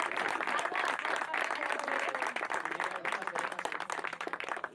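People applauding with their hands, with a voice faintly underneath; the clapping thins out near the end.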